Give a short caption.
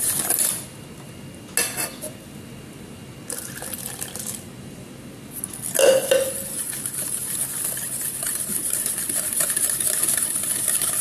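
Wire whisk stirring a thin liquid lemon-cream mixture in a stainless steel saucepan: a steady light scraping and clinking of the wires against the pan.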